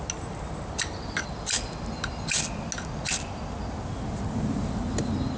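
The spine of a PLSK-1 knife scraped down a ferrocerium rod (fire steel), about six quick, sharp rasping strikes in the first half, a few fainter ones around them.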